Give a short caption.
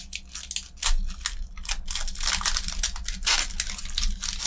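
Foil wrapper of a Magic: The Gathering booster pack being torn open and crinkled by hand.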